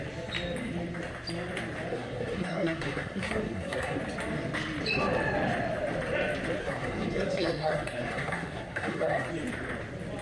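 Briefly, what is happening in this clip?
Table tennis balls ticking off paddles and tables in quick irregular clicks across a large hall, over the indistinct chatter of players.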